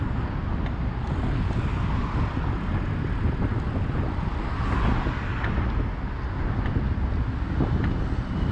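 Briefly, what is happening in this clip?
Wind rumbling on a GoPro's microphone on a moving bicycle, mixed with traffic noise from cars on the road alongside.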